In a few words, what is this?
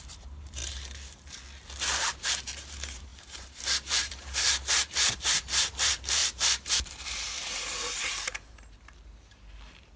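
sandpaper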